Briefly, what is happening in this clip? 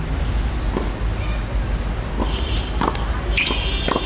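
Tennis ball bounced a few times with faint ticks before the serve.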